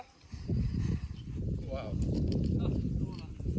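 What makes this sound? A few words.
microphone noise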